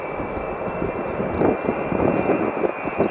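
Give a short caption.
Ilyushin Il-76TD's Soloviev D-30 turbofan engines running: a steady jet rush with rough low rumble and a constant high whine on top, growing slightly louder.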